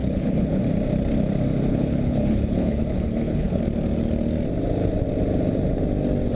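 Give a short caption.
Go-kart engines running steadily, with no clear rise or fall in pitch.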